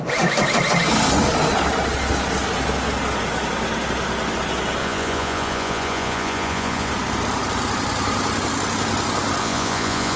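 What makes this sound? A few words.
diesel engine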